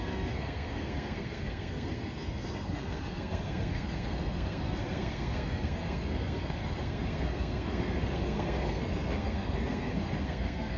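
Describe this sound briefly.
Freight train cars rolling past close by.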